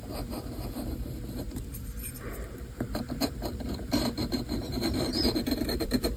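Kakimori brass dip nib scratching faintly across paper as long straight lines are drawn, with stroke after stroke growing louder in the second half.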